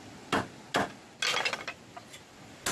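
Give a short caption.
Machete chopping and splitting green bamboo on a wooden block.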